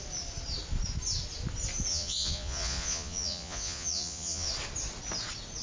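Small birds chirping continually in short, high, downward-sweeping notes, one louder chirp about halfway through, over a low rumble.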